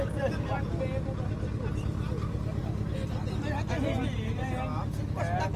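Steady low hum of an idling vehicle engine, with people talking in the background.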